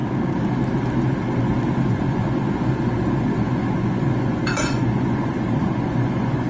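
One sharp clink of kitchenware being handled, with a short ring, about five seconds in, over a steady low kitchen hum.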